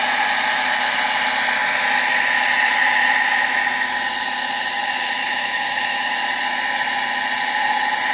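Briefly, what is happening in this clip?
Shimizu electric water pump running steadily, a constant motor hum with a high whine and hiss.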